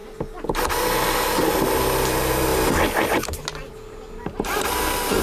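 Cordless drill boring holes through the side of a canoe hull: two runs of the motor's whine with the bit cutting, the first starting about half a second in and stopping, the second starting about four and a half seconds in.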